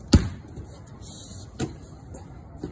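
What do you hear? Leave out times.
Basketball bouncing on a concrete court.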